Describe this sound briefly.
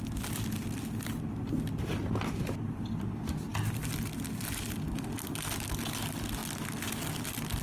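A plastic mailer bag crinkling and crackling as it is handled and pulled open by hand, with many small sharp crackles.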